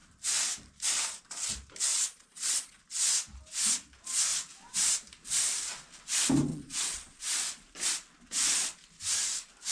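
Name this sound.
broom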